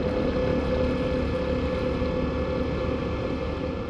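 Steady underwater hum and rush, with a faint held tone running through it and no sudden sounds.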